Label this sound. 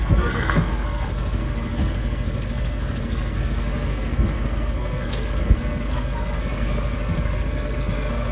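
horse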